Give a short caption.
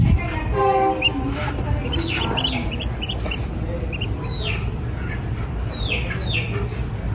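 Duckling peeping.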